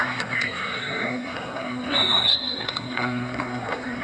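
Spectators shouting at a football play, then a short, high referee's whistle blast a little past halfway, blowing the play dead after the tackle.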